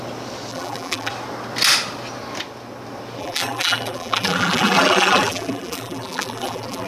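A door's handle and latch clicking a few times, then a glass door being pushed open with a brief rush of noise about four and a half seconds in.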